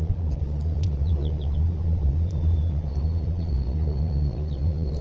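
Outdoor ambience: a steady low rumble, with faint bird chirps in quick runs of short falling notes about a second in and a thin steady high whistle from about three seconds in.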